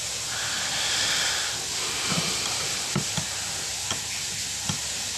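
A handheld EC meter being handled with its probe in a cup of calibration solution: a few light clicks and taps, the loudest about two and a half seconds in, over a steady faint hiss.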